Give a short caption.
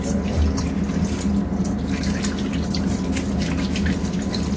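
Kitchen tap running into a stainless steel sink while hands rub and rinse raw fish pieces in a steel colander, the water splashing off hands and fish in an irregular patter.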